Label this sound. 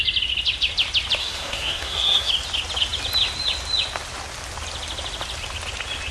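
birds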